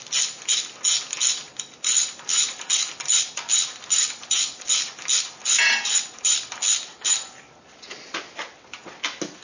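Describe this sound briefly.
Hand ratchet clicking in quick, even runs as bolts on an engine block are run down.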